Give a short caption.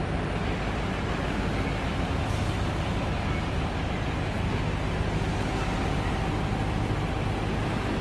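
Heavy vehicle engine idling in the depot, a steady low rumble that does not rise or fall.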